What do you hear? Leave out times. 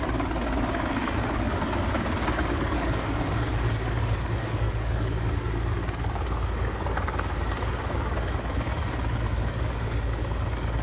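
S-64 Air-Crane heavy-lift helicopter hovering overhead with a heavy slung load, its rotors and turbine engines making a loud, steady drone.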